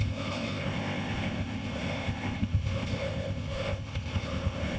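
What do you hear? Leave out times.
Dune buggy engine running hard and revving up and down over and over as it drives across the sand.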